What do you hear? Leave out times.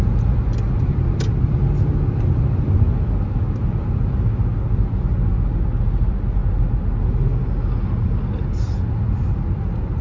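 Steady low rumble of road and engine noise inside a car's cabin while it cruises at highway speed.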